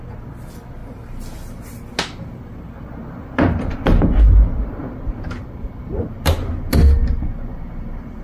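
A scattered series of sharp clicks and dull thuds, about seven in all, the loudest clustered about four seconds in and again about seven seconds in: taps and steps on a laminate floor.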